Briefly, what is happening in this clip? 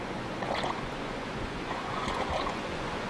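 Ocean surf, a steady rush of waves.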